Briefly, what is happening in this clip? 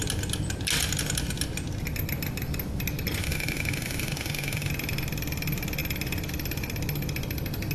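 Small model Stirling engines running on one flame, their pistons and flywheels making a fast, even mechanical clatter.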